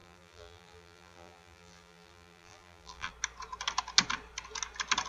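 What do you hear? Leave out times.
Typing on a computer keyboard.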